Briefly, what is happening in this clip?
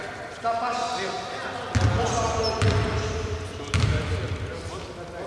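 A basketball bouncing on a hardwood court, with sharp thuds at uneven intervals, and players' voices calling out in a large, near-empty indoor arena.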